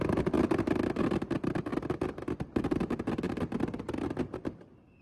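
Fireworks: a sudden, loud, rapid rattle of many small bangs that cuts off about four and a half seconds in, followed by a whistling firework whose whistle falls slightly in pitch.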